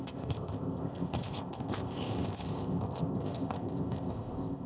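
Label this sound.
dog tags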